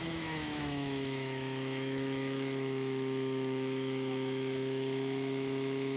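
Portable fire pump engine running flat out, a loud steady high-revving note that climbs a little about half a second in and then holds, driving water through the hose lines.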